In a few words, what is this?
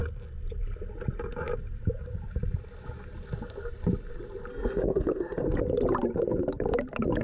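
underwater bubbles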